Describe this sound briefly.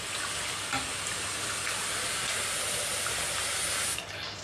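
Metal ladle stirring cold lemon iced tea in a stainless steel bowl: the liquid swishes steadily.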